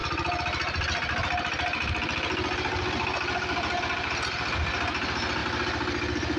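VST Shakti power tiller's single-cylinder diesel engine running steadily under load, with a rapid, even knocking, as its rotary tines puddle a flooded paddy field for rice transplanting.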